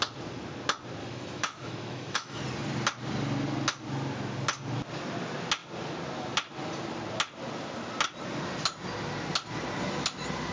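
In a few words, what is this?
hammer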